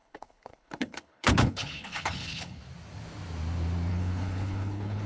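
Light footstep clicks, then a car door slams shut about one and a half seconds in, followed by a police car's engine starting and running steadily as the car pulls away.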